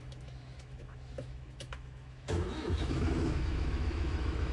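Mahindra Arjun Novo 605 tractor's diesel engine started with the key, heard from inside the cab with its doors open. It turns over briefly and catches about two seconds in, then settles into a steady idle.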